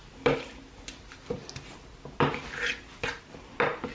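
A kitchen utensil knocking against a bowl, with light clatter, while diced pork is mixed in its marinade. There are three sharp knocks, each with a short ring.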